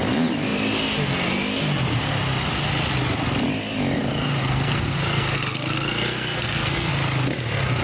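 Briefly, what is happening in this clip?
KTM 1290 Super Duke's V-twin engine revving up and down repeatedly as the motorcycle is ridden through stunts.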